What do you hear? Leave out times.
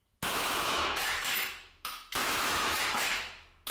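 Three shots in quick succession from a .243 Strasser Solo Panther straight-pull rifle fitted with a Sonic 35 moderator, with the straight-pull bolt worked between shots.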